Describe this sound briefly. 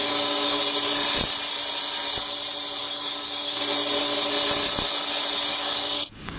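Belt grinder running steadily with a high hiss and a faint motor hum as a steel cleaver blade is worked against the belt.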